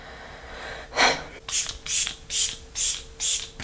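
Mini pump bottle of Milk Makeup Hydro Grip Set + Refresh setting spray being misted onto the face. The spraying starts about a second in and repeats as a string of short hissing spritzes, about two to three a second.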